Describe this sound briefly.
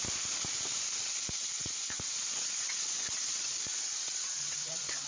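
Chopped tomatoes, onions and ginger sautéing in hot oil in a wok, a steady sizzle, with scattered clicks and scrapes of a metal spatula against the pan as they are stirred.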